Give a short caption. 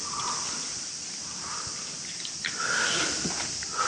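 A large bundle of dry dead branches rustling, scraping and crackling in irregular bursts as it is carried and shifted across a paper-covered floor, with footsteps, over a steady high hiss.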